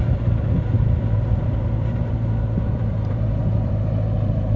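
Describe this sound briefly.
Diesel engines of a farm tractor and a JCB 3DX backhoe loader running steadily with a low drone as the backhoe works.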